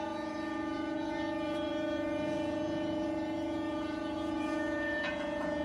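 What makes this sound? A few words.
rebar cutter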